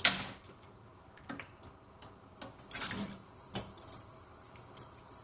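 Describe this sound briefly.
Metal kitchen tongs clicking and knocking against a large pan as chicken pieces are turned in liquid: irregular sharp clinks.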